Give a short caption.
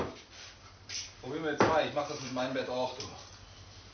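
Repeated hard blows of a long-handled tool against a barred window frame, a string of separate knocks and thuds.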